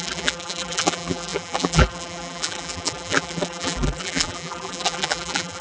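Scattered small clicks and taps of screws and small parts being handled as a camera case is taken apart, with one louder knock a little over one and a half seconds in.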